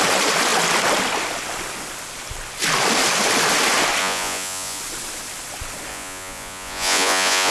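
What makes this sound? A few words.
ocean waves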